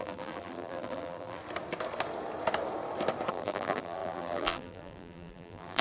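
Skateboard wheels rolling on concrete, with sharp clacks of the board against the ground. Near the end comes a loud clack as the board hits the ground.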